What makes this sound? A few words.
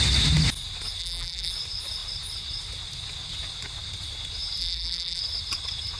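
insects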